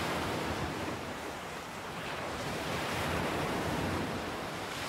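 Sea ambience: an even wash of waves and wind, easing a little about two seconds in and swelling again after about three.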